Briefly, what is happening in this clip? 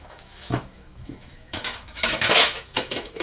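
A red trading-card box and its metal tin being opened and handled: a few light clicks and knocks.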